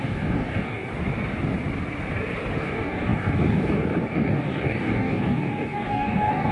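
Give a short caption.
Three-cylinder LNER Peppercorn A1 Pacific 60163 Tornado working hard uphill with its train, its exhaust a dense steady rumble.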